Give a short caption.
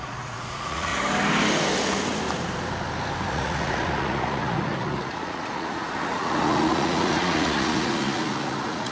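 Audi performance-car engines accelerating hard.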